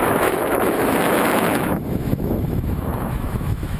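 Wind buffeting the microphone of a camera on a moving road bike: a loud, steady rushing noise that eases a little about two seconds in.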